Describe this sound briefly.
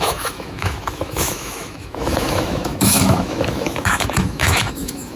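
Plastic membrane keypad sheet being handled, turned over and laid down on a table.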